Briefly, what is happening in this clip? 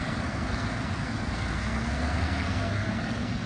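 Car engines idling and revving as cars move off slowly in a line.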